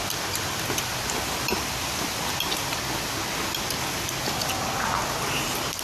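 Eating at a table: irregular sharp clicks and clinks of a metal fork and spoon on ceramic plates, mixed with the crunch of fried crackers being bitten, over a steady background hiss.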